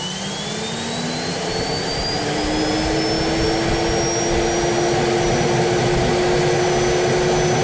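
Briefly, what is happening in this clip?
Holset HE500VG variable-geometry turbocharger spun up by air on a turbo test stand during a minimum-flow test.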